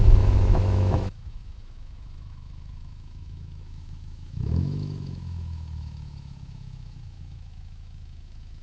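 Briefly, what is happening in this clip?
Mitsubishi Lancer Evolution X's turbocharged 2.0-litre four-cylinder engine on a light-throttle cruise, with a new AGT 57 mm turbo and intake, picked up by mics on the intake and exhaust. It drones steadily.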